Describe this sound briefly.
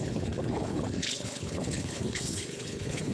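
Small fishing boat's engine running steadily with a low rumble, with a few knocks from handling gear on board.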